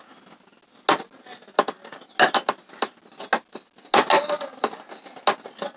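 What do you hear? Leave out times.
Steel spoon clinking and scraping against a glass bowl in irregular strokes while stirring flour and white glue into a stiff dough for homemade air-dry clay.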